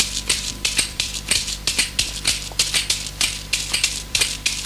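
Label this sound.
percussion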